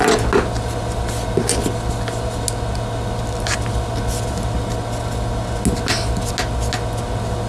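Small metal clicks and clinks from chrome water-valve parts being handled and gripped with pliers at the valve stem's nut. There are two sharp clicks near the start, a few light ticks, then a cluster of clicks about five and a half seconds in, over a steady low hum.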